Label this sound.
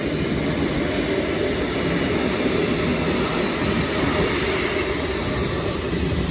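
train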